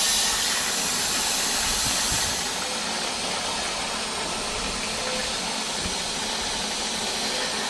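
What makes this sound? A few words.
plasma cutter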